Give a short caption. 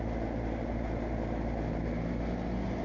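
2004 Payne teardrop 3.5-ton central air conditioner running steadily: the condenser fan's rush of air over a steady hum from its Copeland reciprocating compressor.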